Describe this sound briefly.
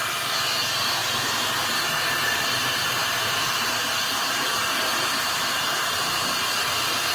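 Steady roar of a gas wok burner, with noodles and sauce sizzling in the wok.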